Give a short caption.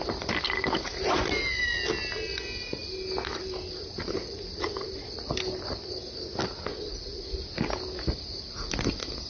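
Steady high-pitched chorus of insects, with scattered clicks and handling noises from a fishing rod and reel.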